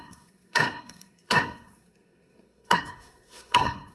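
Five heavy hammer blows on a cast-iron rear brake rotor, each with a ringing clang, with a pause of about a second in the middle: the rotor is being knocked loose from the hub.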